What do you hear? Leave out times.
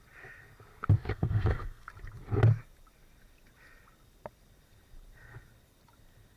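Muffled underwater sound of a speared mahseer struggling on the spear shaft while it is grabbed by hand.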